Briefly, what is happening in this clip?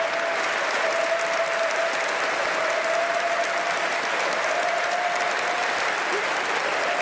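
A large crowd applauding steadily.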